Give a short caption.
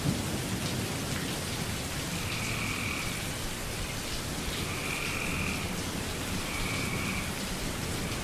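Rain falling steadily.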